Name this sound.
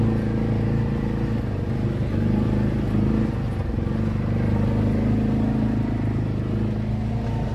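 UTV engine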